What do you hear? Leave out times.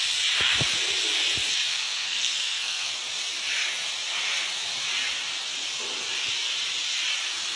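A continuous hiss that swells and eases in waves, with a few short sharp clicks.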